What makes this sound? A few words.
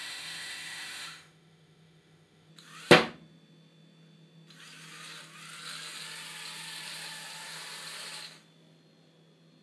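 gear motor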